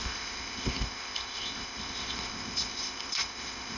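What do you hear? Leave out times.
Two Japanese electrician's folding knives with wooden handles and steel bolsters being handled and their blades opened.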